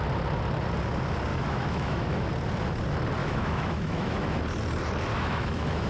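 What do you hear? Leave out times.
Go-kart engine running steadily under way, heard from the driver's seat.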